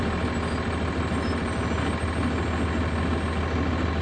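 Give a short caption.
Cummins ISC diesel engine of a 1999 NovaBus RTS transit bus, heard from inside the bus, running with a steady low hum.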